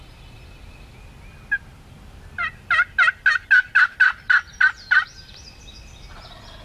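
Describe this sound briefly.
Loud turkey calling. A few single notes come first.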